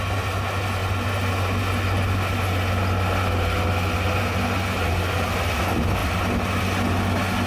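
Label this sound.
reversing alarm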